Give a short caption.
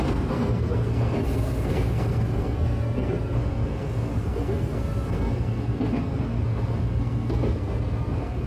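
Hankyu 6000-series electric train running, heard from inside the car by the doors: a steady low rumble of wheels on rail with scattered clicks from rail joints.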